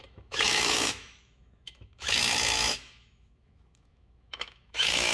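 Cordless DeWalt impact driver with a 9/16 socket running bolts down, in three loud bursts of under a second each.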